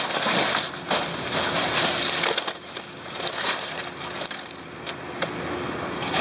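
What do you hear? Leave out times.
Cardboard, plastic bags and paper rustling, crinkling and crunching in uneven bursts as gloved hands dig through dumpster debris, with scattered clicks and knocks from the stiff packing material being moved.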